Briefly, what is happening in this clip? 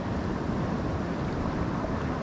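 River rapids rushing steadily.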